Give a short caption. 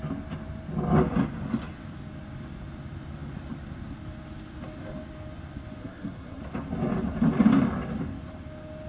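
Kobelco 220 hydraulic excavator's diesel engine running steadily while digging into a dirt hillside.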